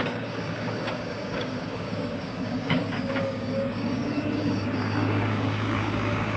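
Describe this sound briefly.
Diesel engines of a Mahindra tractor and a JCB 3DX backhoe loader running steadily while the backhoe digs, with a few sharp metallic clanks.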